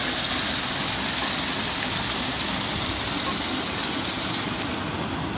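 Pond paddlewheel aerator running, its motor humming under a steady rushing splash of churned water. A high hiss over it fades out near the end.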